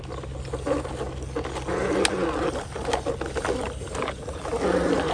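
A plastic toy truck being dragged on a string through shallow muddy water: irregular sloshing and scraping with scattered sharp clicks.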